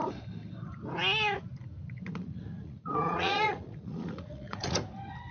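A cat meowing twice: two drawn-out calls, each rising and then falling in pitch, about two seconds apart.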